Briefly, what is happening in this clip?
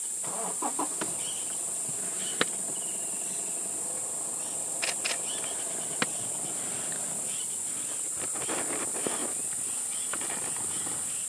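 Steady, high-pitched insect drone in African bush.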